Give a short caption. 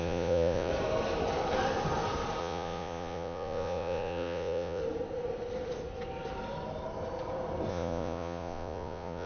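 Stage storm soundscape.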